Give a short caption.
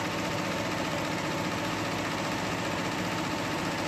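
Tajima multi-needle embroidery machine running steadily as its needles stitch into fabric.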